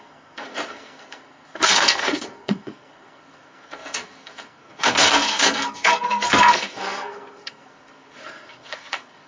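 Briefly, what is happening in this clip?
Irregular knocking, scraping and rattling of objects as a kitten scrabbles around behind a computer case and curtain. A few louder clattering bursts stand out, with quieter taps and scuffs between them.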